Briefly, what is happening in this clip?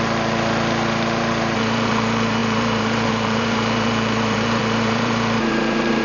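Toro Recycler lawn mower's single-cylinder engine running steadily at a fixed throttle with its governor disconnected, at about 3,360 RPM, with a few abrupt jumps in pitch where takes are spliced together.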